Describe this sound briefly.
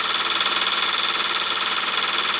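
Steady mechanical whirring with a high hiss, unchanging throughout.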